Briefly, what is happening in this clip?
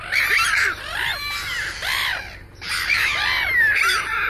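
A flock of gulls calling over and over, many short arching calls overlapping without a break, scattered with sharp knocks.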